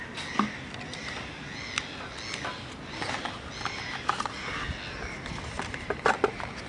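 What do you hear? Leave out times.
Clicks and taps of hands handling a cardboard box and a plastic wall charger, with birds chirping repeatedly in the background.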